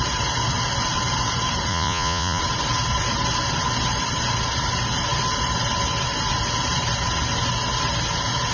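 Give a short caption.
Red metal electric fan running steadily: an even whirring hiss of moving air over a constant motor hum with a steady whine, unchanging throughout.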